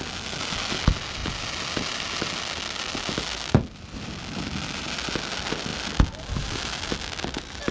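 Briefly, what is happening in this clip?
Fireworks display.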